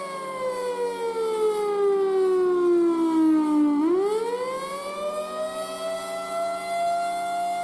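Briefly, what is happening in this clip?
Federal Signal Thunderbolt 1000 outdoor warning siren with blower, horn fixed (not rotating), sounding the attack signal.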